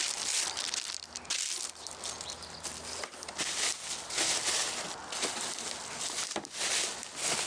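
Plastic wrapping and bubble wrap rustling and crinkling in irregular bursts as wrapped parts are shifted inside a cardboard box, with a few sharp knocks.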